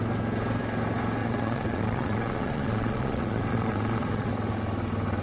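ATV engine running steadily while riding along a road, a constant low hum with no change in speed.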